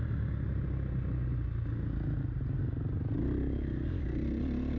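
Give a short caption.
KTM motocross bike's engine revving up and easing off over and over as it is ridden hard around a dirt track, with a few brief drops where the throttle is shut.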